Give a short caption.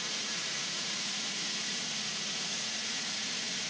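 Granite-cutting circular saw running steadily: a loud, even hiss over a low machine hum.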